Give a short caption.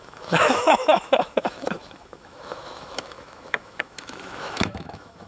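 Close handling noise of a just-caught crappie, the jig and the rod and line.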